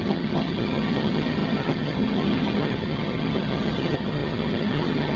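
Passenger train running on the rails, a steady rumble of wheels on track.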